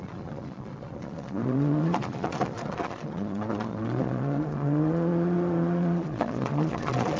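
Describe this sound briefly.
Rally car engine heard from inside the cabin at speed, revving up through the gears and dropping back for corners, its pitch climbing, holding and falling several times. A few sharp knocks stand out.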